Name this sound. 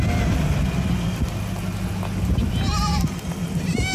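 goat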